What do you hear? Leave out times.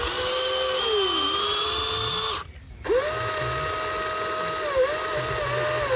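Huina RC excavator's small electric motors whining as the boom and bucket move, the pitch stepping up and down with each movement.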